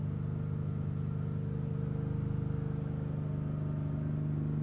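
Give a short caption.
Generator running with a steady low hum that steps louder and quieter several times, with a few sharp clicks.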